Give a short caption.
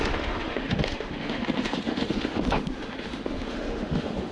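Wind buffeting the microphone of a camera riding on a mountain bike, over the crunch of tyres on a loose, stony trail, with frequent knocks and rattles from the bike jolting over rocks.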